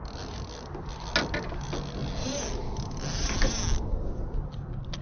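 Fishing reel being cranked: a whirring, clicking gear noise that starts a moment in, gets louder toward the end, and stops abruptly about four seconds in, with a few sharp clicks along the way.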